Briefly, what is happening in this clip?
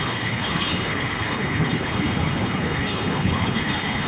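Steady road traffic noise from a congested multi-lane road, with car horns sounding a few times.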